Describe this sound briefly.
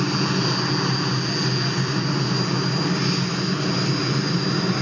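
Puma HC.1 helicopter's Turmo turboshaft engines spooling up during start-up.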